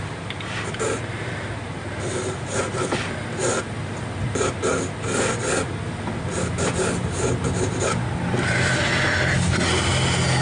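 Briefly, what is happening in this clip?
Pencil graphite scratching on sketchbook paper in short strokes.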